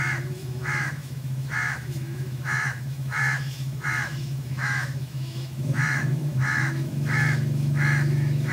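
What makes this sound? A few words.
bee swarm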